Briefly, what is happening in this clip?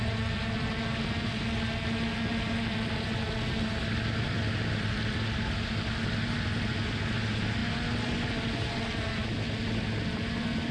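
3DR Solo quadcopter's electric motors and propellers humming steadily in flight, heard from the GoPro mounted on the drone, over a steady rushing hiss. The pitch wavers slightly but does not stop or change sharply.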